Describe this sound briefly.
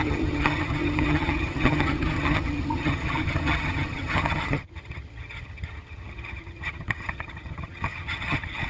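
Wind rumbling on the microphone out on the water.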